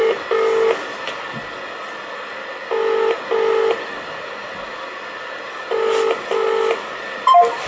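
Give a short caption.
British double-ring ringback tone from a mobile phone on speakerphone.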